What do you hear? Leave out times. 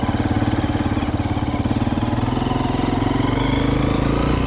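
Honda CRF230F dirt bike's air-cooled single-cylinder four-stroke engine running on a trail ride, its note rising and falling with the throttle.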